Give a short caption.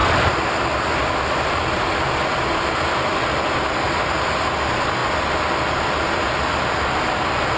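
Cockpit noise of a Learjet 45XR in descent: a steady rush of airflow with the hum of its jet engines. The tone and level shift abruptly several times.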